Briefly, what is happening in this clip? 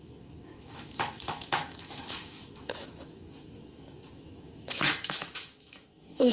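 Plastic window blind slats rustling and clattering as they are handled and pushed aside, in a few short bursts.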